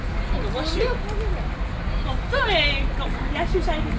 The crowd, The distance of the Buddhist Puja chanting voice, Construction noise, Binaural recordings, Zoom H4n+ Soundman OKM II
Taitung County, Taiwan